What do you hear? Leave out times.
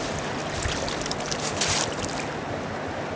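River water running steadily.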